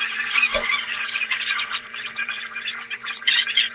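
A man chewing a bite of egg roll close to a clip-on microphone: soft, wet, crackly mouth sounds over a steady low hum, with one dull thump about three quarters of a second in.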